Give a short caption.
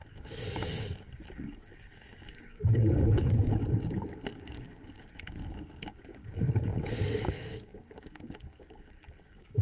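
Scuba diver breathing through a regulator underwater.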